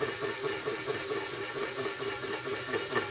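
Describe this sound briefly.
Antique Wimshurst machine cranked by hand.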